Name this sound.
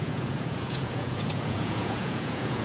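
rumble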